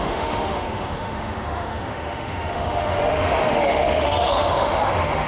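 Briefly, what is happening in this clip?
Motorcycle engine running at low speed with a steady hum. A minivan passes close by.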